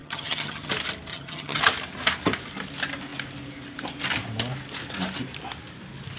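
Dry leaves, twigs and grit crunching and crackling in irregular sharp clicks as hands and feet work through rooftop litter around a small banyan's roots. A faint steady low hum runs underneath.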